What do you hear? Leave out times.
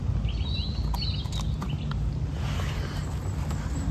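Footsteps on a walk, with irregular soft clicks and crunches, over a steady low outdoor rumble.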